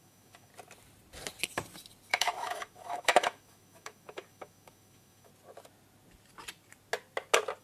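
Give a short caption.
Plastic knocks and clicks as a toy coffee maker is handled.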